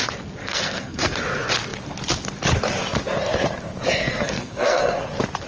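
Footsteps on a forest floor, crunching through dry leaf litter and twigs at a walking pace of about two steps a second.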